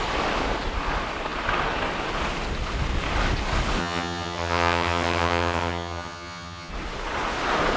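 Wind rushing over the camera microphone with the hiss and scrape of skis carving across firm snow, swelling and fading every few seconds as the skier turns.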